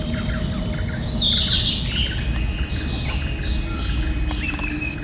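Wild birds chirping and singing, with a bright descending warble about one and a half seconds in, over a low background rumble.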